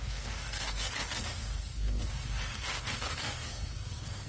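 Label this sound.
lemongrass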